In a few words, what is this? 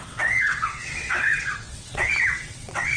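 duck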